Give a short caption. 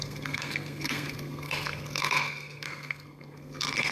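Pit bull chewing raw chicken feet held out by hand, with irregular crunches and bites of the bones over a steady low hum.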